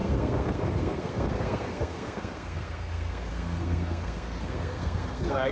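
Wind buffeting the microphone, a steady low rumble, with faint voices in the background; a voice comes in close near the end.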